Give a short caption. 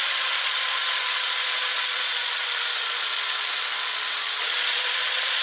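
Angle grinder notching a steel rod.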